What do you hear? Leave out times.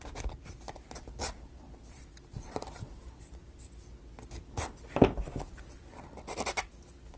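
Small laser-cut plywood model pieces being handled and fitted together by hand: scattered light clicks and taps with short bouts of scratching, wood on wood.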